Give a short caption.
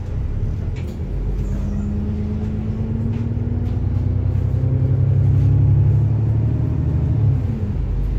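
Alexander Dennis Enviro400MMC double-decker bus heard from inside its saloon: a low hum at rest.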